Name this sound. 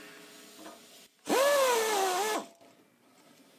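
air drill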